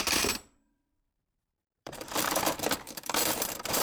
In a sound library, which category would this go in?
Sound effects > Objects / House appliances